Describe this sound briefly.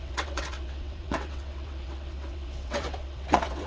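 Hard plastic packaging tray being handled: a handful of sharp plastic clicks and knocks.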